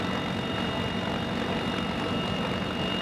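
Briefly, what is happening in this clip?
Cabin noise of a CH-53E Super Stallion heavy-lift helicopter in flight: the steady rumble of its rotors and three turboshaft engines with a high transmission whine over it. The pitch of the whine shifts slightly a few times.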